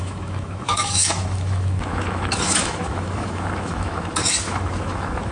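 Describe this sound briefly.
Metal spatula clinking and scraping against a stainless steel wok as vegetables and meat are stirred.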